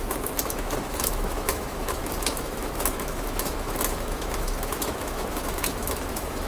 King County, WA, USA - Carnation Rain 01
Rain recorded on porch, house in old growth forest.
1 January 2014, 12:00